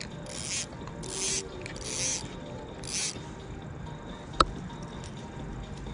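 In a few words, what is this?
fishing reel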